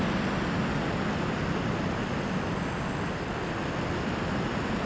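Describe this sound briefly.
Onboard audio of a Mini Talon RC plane gliding in to land: loud wind rush over the airframe with a thin high whine that slowly falls in pitch.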